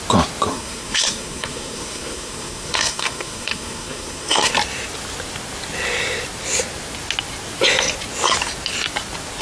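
A ferro rod (fire steel) scraped hard with a striker in short, sharp rasps, about a dozen at uneven intervals. These are attempts to throw sparks onto cotton-pad tinder that keep failing to light it.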